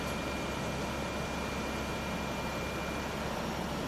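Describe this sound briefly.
Truck's 7.6 L International DT466 six-cylinder diesel running while the hydraulic aerial boom is operated.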